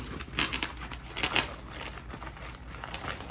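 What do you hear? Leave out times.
Plastic packaging and bubble wrap crinkling in irregular bursts as it is handled and pulled open.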